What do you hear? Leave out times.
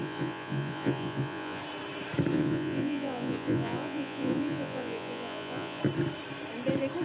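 Electric hand mixer running steadily, its wire beaters whisking a thin egg-and-oil batter in a plastic bowl, with frequent irregular knocks as the beaters strike the bowl.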